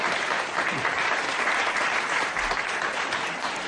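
A roomful of people applauding, many hands clapping in a dense, even patter.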